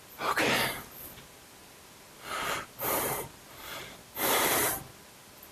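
A man's forceful exhales while straining to flex his muscles: four breathy blows, the last the longest and loudest.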